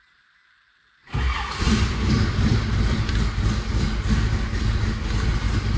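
A 1967 Chevrolet Camaro's 350 V8 firing up on an ice-cold start about a second in, then running loud with the lope of a cammed-up engine.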